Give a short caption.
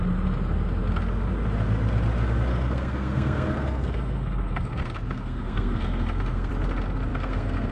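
Engine and road noise heard from inside a moving vehicle: a steady low engine hum whose pitch shifts a little, with scattered rattling clicks.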